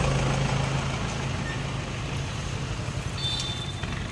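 A motor vehicle's engine running steadily at idle as a low hum, which drops away about half a second in and leaves a low rumble. A brief high chirp comes near the end.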